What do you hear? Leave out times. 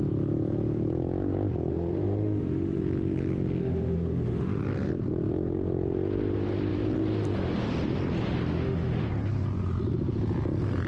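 Racing quad's engine close to an onboard camera, revving up and down in repeated rising and falling sweeps on a dirt flat track.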